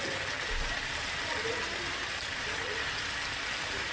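Diced chicken and chopped onion sizzling in hot oil in a frying pan: a steady crackling hiss.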